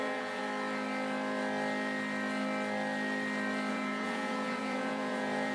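Charlotte Checkers' arena goal horn from the 2021–22 AHL season, sounding one long steady blast.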